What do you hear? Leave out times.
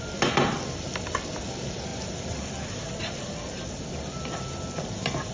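Chopped garlic and onion sizzling in butter and olive oil in a frying pan, stirred with a wooden spatula that clicks and scrapes against the pan.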